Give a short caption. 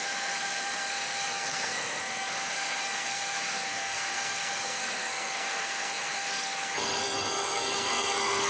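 Jobsite table saw running steadily while a small wood block is fed along the fence to cut a quarter-inch rebate.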